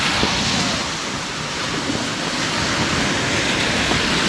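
Baltic Sea surf washing onto a sandy beach, the hiss of the waves swelling twice, with wind rumbling on the microphone.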